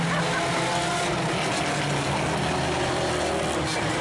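Several claimer-class stock car engines running at race speed as the pack laps the oval: a steady, loud blend of overlapping engine notes.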